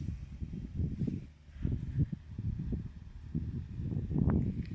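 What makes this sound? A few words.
cat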